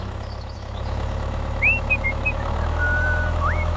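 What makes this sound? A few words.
tractor engine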